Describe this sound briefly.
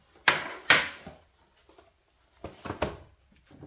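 Handling knocks and clunks as a Nespresso Vertuo Plus coffee machine's plastic body is moved and set on a wooden counter, with a cardboard box shifted aside.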